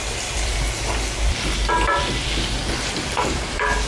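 Shallots and tomato pieces sizzling softly in oil in a kadai turned down to low heat, stirred with a wooden spatula. The spatula knocks against the pan a few times with a short ring, loudest near the end.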